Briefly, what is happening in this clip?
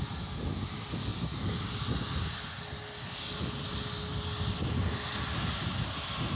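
Boeing 737 MAX 8 jet airliner's CFM LEAP-1B turbofan engines running at low taxi power as it rolls along the runway: a steady jet hiss with a faint whine, over a low rumble that swells and fades.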